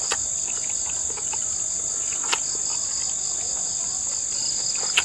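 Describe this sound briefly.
Steady high-pitched chorus of chirring insects, with a faster pulsing chirp layered just beneath it. Scattered light clicks of a metal spoon against a plate.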